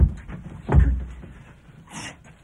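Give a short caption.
Three dull thumps of bodies bumping against a painted wooden wall and door during an embrace, with a short voiced sound just after the first thump and a brief breathy hiss a little later.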